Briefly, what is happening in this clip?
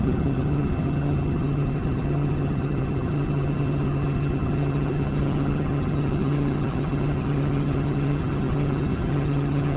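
Diesel engine of a heavy machine running steadily under hydraulic load while it lowers a concrete riser box into place, with a few faint clunks.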